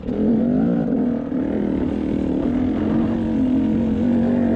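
Enduro dirt bike engine running under the rider at low, fairly steady revs while picking its way along a rocky trail, its pitch rising and dipping slightly with the throttle and dipping briefly just after the start.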